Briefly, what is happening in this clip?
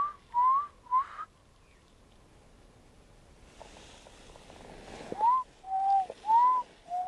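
A person whistling. First come two slow rising notes.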